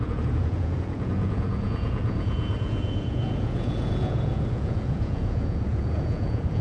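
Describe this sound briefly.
Motorcycle engine running steadily as the bike rides along a road, with the rumble of road and traffic noise around it.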